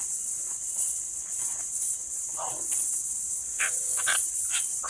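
Steady high-pitched drone of tropical forest insects. In the last two seconds come a few short scratchy sounds while a caught baung catfish is being unhooked.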